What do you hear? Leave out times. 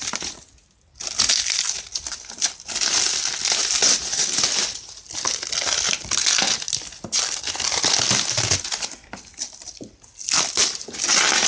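See-through packaging and sticky tape crinkling, crumpling and tearing in irregular bursts as a taped-up parcel is pulled open by hand.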